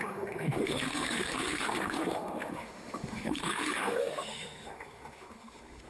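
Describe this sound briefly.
Scuba diver breathing through a regulator underwater, recorded in a GoPro HD2's waterproof housing.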